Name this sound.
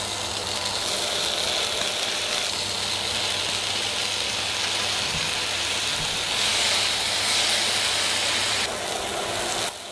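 frying food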